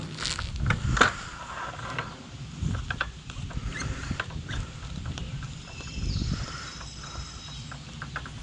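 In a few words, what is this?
small engine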